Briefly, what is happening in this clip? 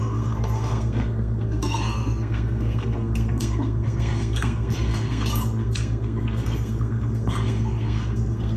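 Metal fork clicking and scraping against a ceramic dinner plate while eating, with a few wetter chewing and mouth sounds between the clicks. A steady low hum runs underneath.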